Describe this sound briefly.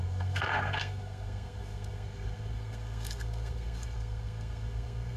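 Zhiyun Smooth 4 gimbal's motors giving a low steady hum as the gimbal turns the phone.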